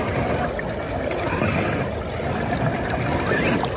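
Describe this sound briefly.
A 1/10-scale RC crawler's electric motor whining and falling in pitch as the truck churns through muddy water.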